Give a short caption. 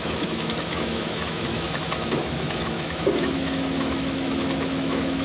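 Wood shredder running steadily, its bladed rotor grinding wood blocks into chips with a constant mechanical noise.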